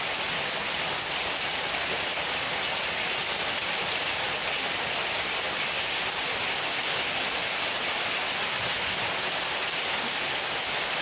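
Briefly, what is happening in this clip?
Steady rain falling: a dense, even hiss full of small drop patters, growing slowly a little louder.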